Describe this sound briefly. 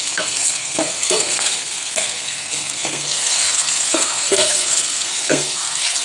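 Marinated chicken pieces sizzling in hot oil with sautéed onions and curry leaves in a frying pan, with scattered short clicks and scrapes.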